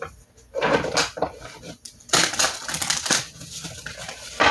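Tarot cards being handled and shuffled, in two rustling bursts, the second longer, then a sharp tap near the end.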